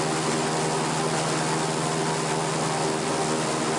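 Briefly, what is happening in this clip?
Airboat's engine and caged air propeller running at speed, a loud steady drone with a strong low hum.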